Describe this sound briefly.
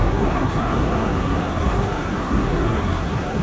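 Mercury 115 two-stroke outboard motor running at speed, with water churning in the wake.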